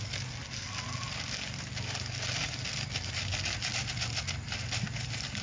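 A clear plastic bag of flower petals crinkling and rustling in many short crackles as it is handled, over a steady low hum.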